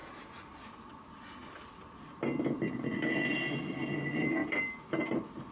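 Ford 8.8 steel ring gear clanking onto the differential carrier as it is fitted over the case. It rings for about two seconds, then clinks twice more as it is shifted into place.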